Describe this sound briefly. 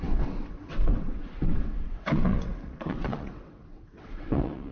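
Footsteps on a debris-strewn floor.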